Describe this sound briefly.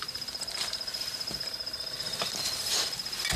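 Short-handled hoe chopping into earth: irregular knocks and thuds of the blade striking soil and roots, with scraping and loose dirt falling in between.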